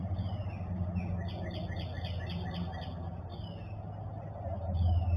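Songbirds singing: repeated down-slurred whistles, with a quick run of about eight notes about one and a half seconds in, over a steady low hum that swells near the end.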